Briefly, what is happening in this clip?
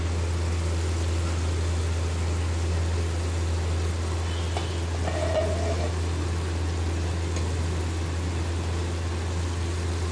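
Chicken cooking in masala gravy in a pan, faint sizzling under a steady low hum, with a few short knocks.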